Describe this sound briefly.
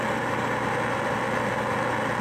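Handheld gas torch on a yellow fuel cylinder burning steadily with a continuous rushing hiss while a glass rod is held in its flame.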